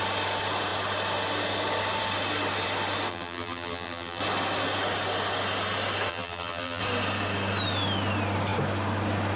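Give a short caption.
CNC router spindle milling a solid-wood door panel, running steadily under a loud machine and dust-extractor noise with a low hum.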